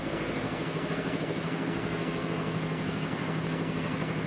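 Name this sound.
motorcycle engine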